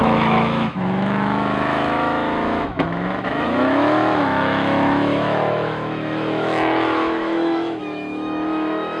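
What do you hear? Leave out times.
Supercharged engine of a Toyota Hilux mini truck revving hard during a burnout over the hiss of spinning rear tyres, its pitch climbing and falling again and again with several sudden drops as the throttle comes off.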